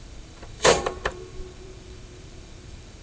Stop on a vintage reel to reel recorder I found on a flea market
stop, tape, cassette, recorder, reel-to-reel